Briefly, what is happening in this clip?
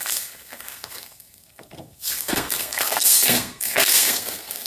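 Hands squishing, folding and stretching thick glossy slime mixed with clay, giving dense crackling and clicking as the slime sticks, tears and presses out trapped air.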